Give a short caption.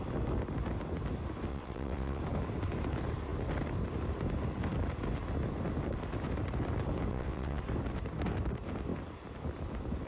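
Wind rushing past an open window of a moving passenger train and buffeting the microphone, over the train's steady running noise, with a few sharp clicks from the wheels and track.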